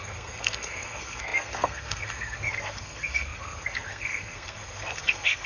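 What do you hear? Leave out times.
Forest ambience: birds chirping and calling, with two fast trills of evenly repeated notes and a steady high-pitched tone underneath.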